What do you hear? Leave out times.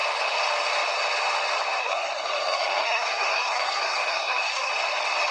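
Quad bike riding over rough ground, heard on board: a steady rattling and scraping noise with no pauses.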